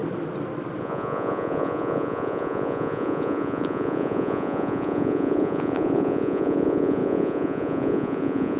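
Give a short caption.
Hyundai Rotem HRCS2 electric multiple-unit train approaching, its running noise growing steadily louder as it nears.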